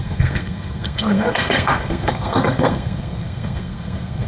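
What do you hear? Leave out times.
Rubber or clear stamp on an acrylic block tapped repeatedly against an ink pad and card on a cutting mat.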